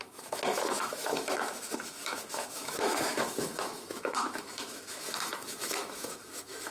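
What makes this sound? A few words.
paper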